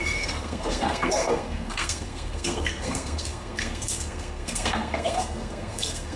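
Mukbang eating sounds: a person gnawing pork backbone from gamjatang by hand, with irregular wet slurps, smacks and squelches of chewing and sucking meat off the bone.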